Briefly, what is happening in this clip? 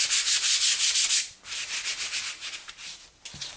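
Gloved hands rubbing flour along a wooden rolling pin.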